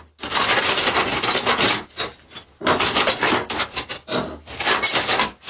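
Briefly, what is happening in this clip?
Scrap steel offcuts, including pieces of saw blade, scraping and clinking against each other and a metal tray as a gloved hand rummages through them, in irregular bursts with short pauses.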